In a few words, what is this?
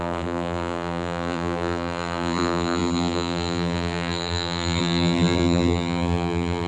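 RC airplane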